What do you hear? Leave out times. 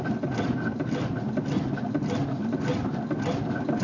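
Hundested 45 HP single-cylinder two-stroke hot-bulb semidiesel engine running slowly.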